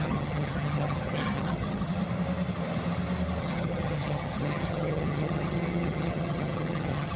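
Hitachi hydraulic excavator's diesel engine running steadily while it loads soil into a dump truck, with a single knock about one and a half seconds in. A higher steady tone joins for a couple of seconds past the middle.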